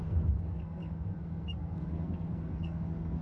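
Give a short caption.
Steady low drone of a car driving at highway speed, heard from inside the cabin: engine and tyre road noise.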